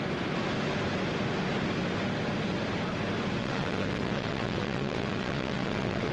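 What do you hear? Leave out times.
Steady rushing noise of a motorboat under way, with its engine and the water blended into one even sound and no separate events.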